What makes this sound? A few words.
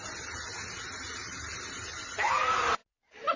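laughter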